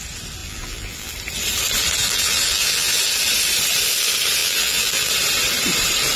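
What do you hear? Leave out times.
Spiced potatoes and pointed gourd sizzling in a hot metal kadai.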